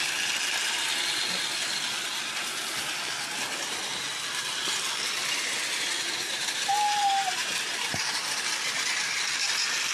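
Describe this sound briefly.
Battery-powered toy train running round a small circular track, its little motor and wheels making a steady fast rattle.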